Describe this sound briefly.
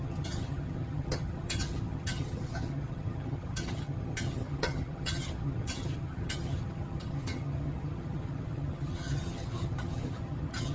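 Metal spatula scraping and clinking against a stainless steel wok in quick, uneven strokes as vegetables and shrimp are stir-fried.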